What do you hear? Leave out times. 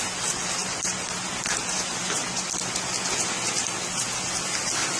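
Cardstock paper being folded and pressed by hand: faint scattered crinkles and small ticks.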